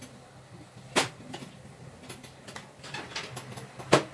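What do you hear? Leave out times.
A plastic hair claw clip and hands handling hair as it is sectioned.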